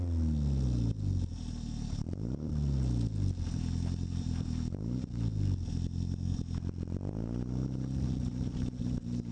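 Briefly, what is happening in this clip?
Nissan SR20DET turbocharged 2.0-litre inline-four, heard on an exhaust mic, revving up and down over and over as the car is driven sideways.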